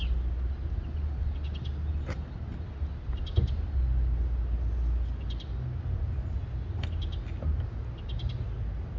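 A small bird chirping in quick clusters of short high notes every couple of seconds, over a steady low rumble. A few sharp clicks and knocks break in, about two, three and a half and six and a half seconds in.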